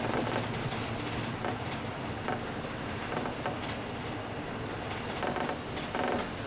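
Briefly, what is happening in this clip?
City bus engine running with road noise, heard from inside the bus, with a few short rattles.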